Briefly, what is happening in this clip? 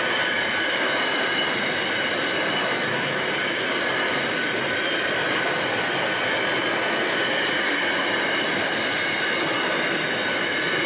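Container freight train wagons rolling steadily past, with several high steady squealing tones over the wheel noise.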